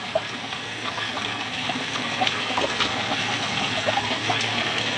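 A shallow stream running over stones, an even rush of water with small splashes, growing gradually louder.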